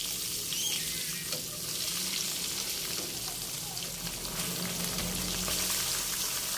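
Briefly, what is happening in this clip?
Whole round scad (galunggong) frying in hot oil in a wok.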